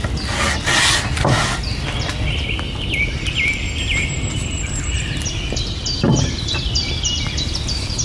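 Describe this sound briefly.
Springtime birdsong outdoors: several small birds chirping and singing steadily.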